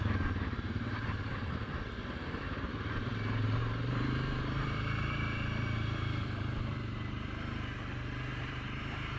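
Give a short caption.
ATV engine running while the quad is ridden along a dirt trail.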